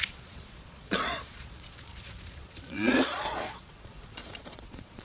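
A man coughing and clearing his throat in three bouts, the longest and loudest about two and a half seconds in. It is a reaction to the burn of a Carolina Reaper chili pepper.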